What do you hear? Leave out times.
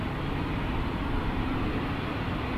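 Cessna 560 Citation Encore's twin Pratt & Whitney Canada PW535A turbofans running at taxi power: a steady jet hum with a faint held tone over a low rumble.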